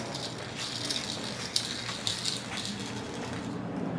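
Footsteps on a concrete driveway and handheld-camera handling noise: faint scuffs and a few scattered light clicks over a steady low hum.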